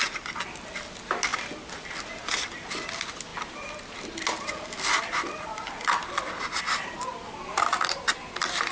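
Scissors snipping through folded cardstock: irregular crisp snips, with a quick run of snips near the end.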